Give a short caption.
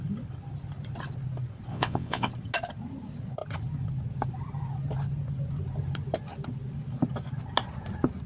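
Hands tossing small anchovies through flour in a stainless steel mixing bowl, with scattered light clicks and taps of fish, fingers and bowl rim against the metal.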